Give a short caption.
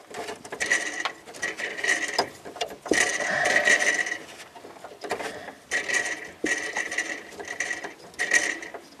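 New brake line being handled and fitted against the underside of the vehicle.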